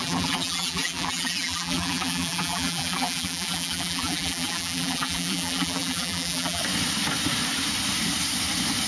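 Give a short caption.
LMS Ivatt Class 4MT 2-6-0 steam locomotive No. 43106 drawing closer, growing slowly louder.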